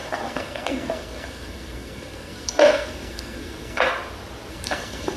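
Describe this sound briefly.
Plastic wiring connectors and leads inside an electric scooter's battery compartment being handled and pulled apart: a series of sharp clicks and snaps.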